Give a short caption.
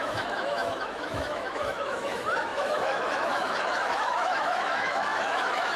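Studio audience laughing: a long, unbroken wave of laughter and chuckling from many people at once.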